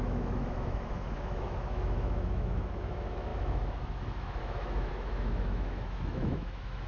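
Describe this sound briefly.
Semi-truck's diesel engine running, a steady low rumble.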